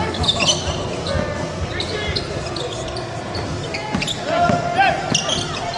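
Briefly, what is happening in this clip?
Basketball dribbled on a hardwood court, with sneakers squeaking and players calling out in a reverberant gym hall.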